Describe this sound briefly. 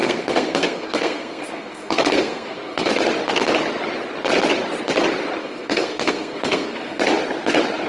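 Fireworks display.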